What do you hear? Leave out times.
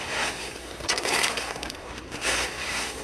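Garden hose spray nozzle jetting water onto a crate of used lava rock filter media, a steady hiss with water spattering off the rocks.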